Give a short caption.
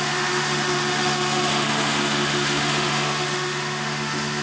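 Upright vacuum cleaners running on carpet.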